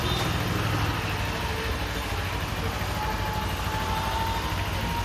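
Steady low engine rumble amid street traffic noise, with a faint, slowly rising whine in the second half.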